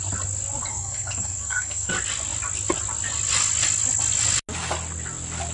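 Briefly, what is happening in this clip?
Crickets trilling steadily at a high pitch throughout.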